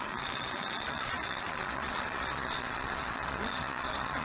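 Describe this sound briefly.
Engine of an earthmoving machine running steadily as it works.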